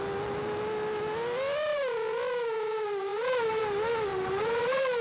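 A 5-inch FPV quadcopter's Emax Eco 2306 motors and propellers whining, the pitch rising and falling repeatedly with the throttle.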